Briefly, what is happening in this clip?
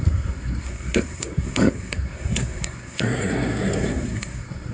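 Handheld lighter held under a stack of pallet wood, clicking sharply several times.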